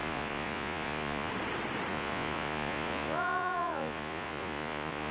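Waterfall rushing steadily. A little past halfway a person's voice sounds one short held note that falls away at the end.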